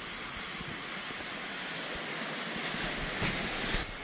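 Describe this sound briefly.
Conventional fishing reel on a heavy surf rod giving a steady high-pitched whine as the line is worked.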